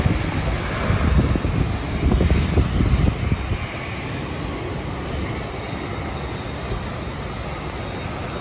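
Distant jet engine noise from an Airbus A320-232 with IAE V2500 turbofans rolling along the runway: a heavy, uneven rumble for the first few seconds that then settles into a steadier, quieter roar.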